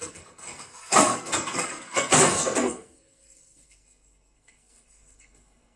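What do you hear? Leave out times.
Kitchen cookware handled out of view.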